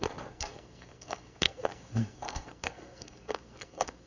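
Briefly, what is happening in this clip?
Close-miked chewing of braised warty sea squirt (mideodeok-jjim): a run of crisp, crunchy bites and wet mouth clicks, the chewy-crunchy texture the eater calls 'o-dok o-dok'.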